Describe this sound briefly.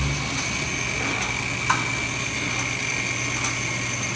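CNC router spindles with aggregate angle heads running and cutting the workpieces: a steady high whine over a low hum.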